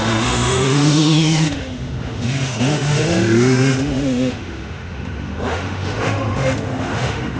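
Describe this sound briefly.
Motocross dirt bike engines racing round the track, revving up and falling back again and again as the bikes accelerate and shift through the corner.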